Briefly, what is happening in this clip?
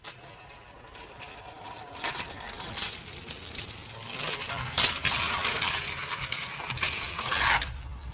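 Thomas and Friends Crash and Repair Bash toy engine on plastic track, with continuous plastic clattering and several sharp knocks scattered through as it crashes into break-apart scenery and the pieces fall.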